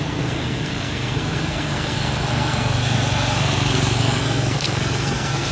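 Low, steady engine hum, like a motor vehicle running nearby, growing louder in the middle and easing off near the end, with a short click about five seconds in.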